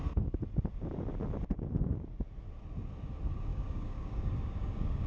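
Wind buffeting the microphone of a camera on a bicycle riding along a paved road, a steady low rush. A few sharp knocks and rattles come between about a half and two and a half seconds in.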